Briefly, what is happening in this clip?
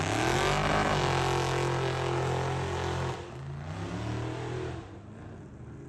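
Hot-rod and rat-rod truck engines revving and accelerating in repeated runs, the exhaust note rising and falling.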